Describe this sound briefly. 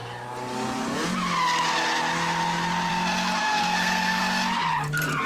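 Mazda Miata's four-cylinder engine held at high revs while the tyres squeal through a drift, heard from inside the cabin.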